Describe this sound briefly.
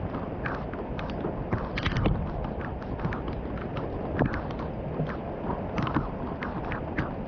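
Heavy rain falling steadily, with irregular drips and splats tapping on a nearby hard surface.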